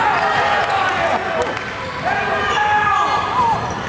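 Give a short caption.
Basketball game sounds: a ball dribbling on the hardwood court and sneakers squeaking in many short chirps as players run and cut, over spectators' shouting and chatter.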